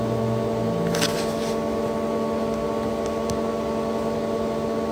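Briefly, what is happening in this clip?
Steady electrical hum made of several held tones.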